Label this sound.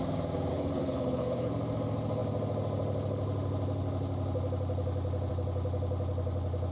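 car engine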